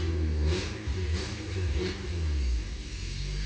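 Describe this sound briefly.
Honda Civic four-cylinder engine with a straight-pipe exhaust, heard from inside the cabin. It idles with a steady low drone.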